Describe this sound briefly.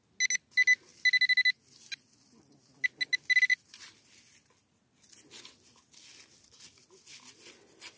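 Metal detector beeping with one fixed high tone over a deep buried target.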